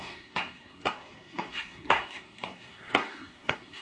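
Marching footsteps: a cadet's shoes striking a hard porch floor at a steady quick-march pace of about two steps a second.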